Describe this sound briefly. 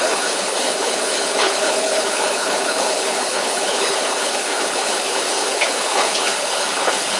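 Heritage Blackpool tram running along its tracks, heard from inside the driver's cab: a steady running hum and rumble with a faint constant tone, and a few sharp clicks or knocks from the car.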